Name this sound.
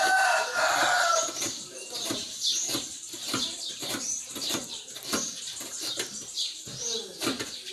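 coconut grater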